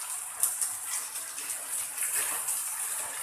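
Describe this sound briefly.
Crumbled boiled shark meat and onions frying in oil with a steady sizzle, while a metal slotted spoon stirs and scrapes through it, clicking against the pot.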